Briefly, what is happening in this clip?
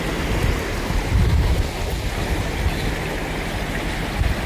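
Shallow lagoon stream running over sand and rocks toward the sea, a steady rushing of water with surf washing behind it. A few short low thumps break in.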